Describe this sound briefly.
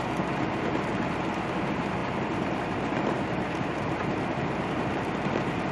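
Steady road noise inside a semi truck's cab at cruising speed on wet pavement: the engine's drone under the hiss of tyres on the wet road, unchanging throughout.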